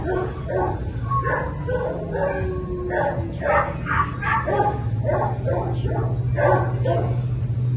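Dog barking repeatedly, about two barks a second, over a steady low hum.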